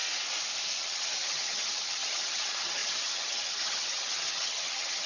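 Smoked chicken wings sizzling steadily in a hot stainless steel pan of melted butter and pepper jelly as they are turned in the glaze.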